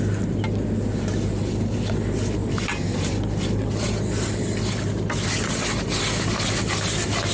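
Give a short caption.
Hand mixing and squishing wet red groundbait in a steel bowl, with scattered clicks of fingers and bangles against the metal.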